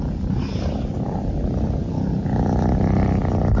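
A kitten purring steadily and quietly.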